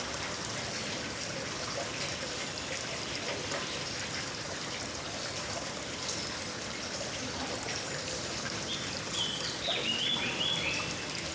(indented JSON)
{
  "title": "Falkensteiner Höhle - Vor der Höhle",
  "date": "2009-04-05 15:09:00",
  "latitude": "48.51",
  "longitude": "9.45",
  "altitude": "625",
  "timezone": "Europe/Berlin"
}